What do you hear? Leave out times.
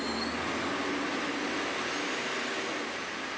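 Supercharged, forged-internals 5.0 V8 of a 2016 Ford Mustang GT with a Vortech JT-B supercharger running on a chassis dyno during a power pull. A high whine sits over the engine and roller noise.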